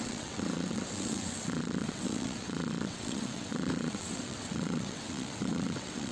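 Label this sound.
cat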